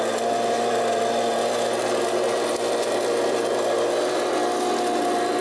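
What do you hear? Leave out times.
Stihl petrol vacuum shredder's two-stroke engine running steadily as its nozzle sucks at the sand.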